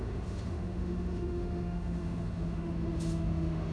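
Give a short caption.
Shanghai Transrapid maglev train heard from inside the cabin while slowing down: a steady low rumble with a whine that falls slowly and evenly in pitch as the speed drops.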